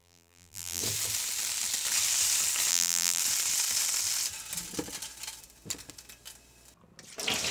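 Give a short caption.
Several long spells of a steady rushing hiss, each starting and stopping abruptly. The last is a kitchen tap running over arugula in a stainless mesh strainer. A few sharp knocks fall in the quieter gaps between.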